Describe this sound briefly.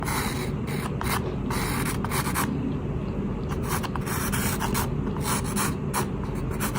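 Pencil scratching across textured canvas in sketching strokes.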